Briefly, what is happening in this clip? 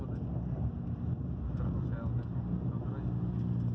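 Engine drone and road noise heard from inside a moving vehicle's cabin.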